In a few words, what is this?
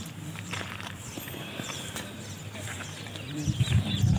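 outdoor ambience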